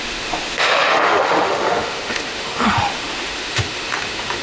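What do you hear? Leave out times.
Rifle shots from elsewhere on the range.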